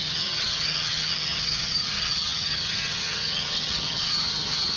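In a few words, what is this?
angle grinder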